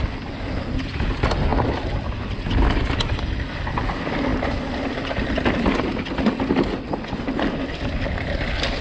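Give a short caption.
Mountain bike riding fast down a dry dirt singletrack: tyres rumbling over loose dirt and the bike rattling over bumps, with wind rushing over the microphone.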